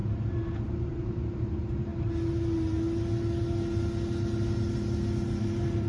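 Tigercat 822 feller buncher running, heard from inside its cab: a steady engine and hydraulic drone with a constant whine. About two seconds in, a high hiss joins it.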